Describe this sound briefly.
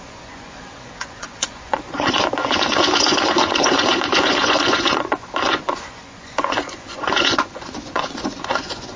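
Small ceramic pestle grinding pigment in a small ceramic mortar.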